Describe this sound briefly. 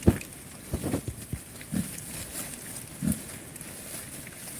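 Small Chrouk Kandorl pigs feeding on banana leaves: a few short, low grunts over steady crisp crunching and rustling as they chew and tear the leaves.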